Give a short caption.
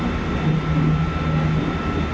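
Hokuhoku Line super rapid electric train running at speed, heard from inside behind the cab: a steady rumble of wheels on rail and running gear, with a faint steady high tone above it.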